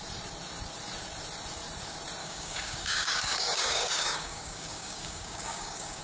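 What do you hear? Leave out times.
Steady hiss, with two louder rushes of noise.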